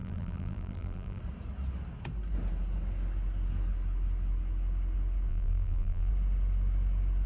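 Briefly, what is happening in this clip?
Ford F-350 pickup running, a steady low engine and road rumble.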